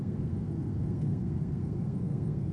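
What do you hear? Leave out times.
Steady low rumble of a Boeing 787-10 airliner cabin in flight: engine and airflow noise.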